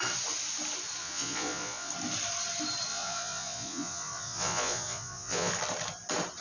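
Puris sizzling as they deep-fry in hot oil, the hiss fading toward the end as they are lifted out. A few sharp clicks in the second half, the wire-mesh strainer knocking against the pan.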